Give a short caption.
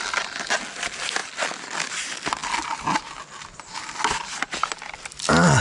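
Small plastic finds box being handled and opened to stow a dug relic: crinkling of its lining with a run of sharp clicks and taps.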